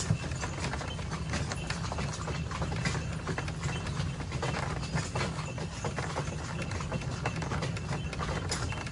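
Horse's hooves clip-clopping on a dirt and gravel lane, over the steady rumble and rattle of the horse-drawn cart's wheels.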